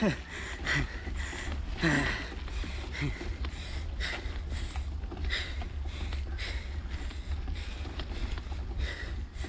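Wind buffeting the action camera and tyre rumble from a mountain bike rolling downhill over rough, cracked pavement, with frequent short rattles and knocks as the bike jolts over the bumps.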